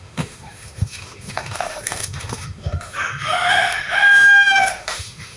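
A rooster crowing once, one long call of about two seconds starting about two and a half seconds in. Before it come light clicks and crinkles of a plastic sauce sachet and a paper box being handled.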